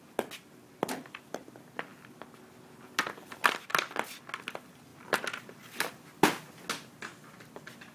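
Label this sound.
hockey stick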